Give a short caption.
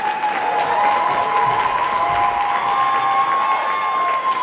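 Theatre audience applauding, with cheering voices rising and falling over the clapping.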